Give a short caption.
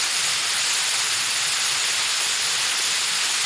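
A thin mountain waterfall splashing down onto rock: a steady, unbroken rush of falling water.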